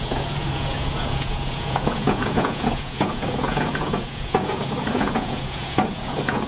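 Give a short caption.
Food sizzling in a hot frying pan on a restaurant kitchen range, with irregular knocks and scrapes as the food is stirred in the pan, over a steady low hum.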